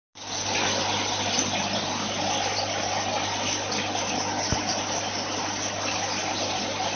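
Two aquarium air stones bubbling vigorously in a shallow tub of water: a steady fizzing, gurgling rush, over a low steady hum from the diaphragm air pump driving them.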